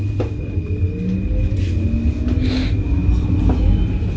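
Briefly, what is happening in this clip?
Paris Métro train running, heard from inside the carriage: a steady low rumble that grows louder.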